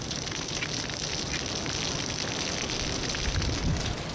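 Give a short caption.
Small vertical jets of a poolside deck fountain splashing steadily back onto the pool water, a dense patter of many small drops over a constant hiss.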